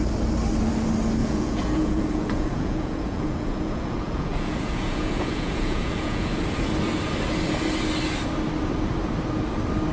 cologne, main station, train arriving
recorded june 6, 2008. - project: "hasenbrot - a private sound diary"
Cologne, Germany